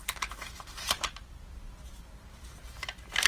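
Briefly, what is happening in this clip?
Origami colour paper rustling and crinkling as it is folded by hand, with fingers scraping along the creases to press them flat.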